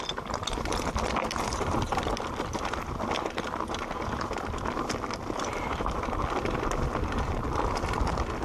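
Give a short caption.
Santa Cruz Bronson mountain bike rolling fast down a rocky dirt singletrack: tyres crunching over dirt and stones, with a constant irregular clatter of knocks and rattles from the bike.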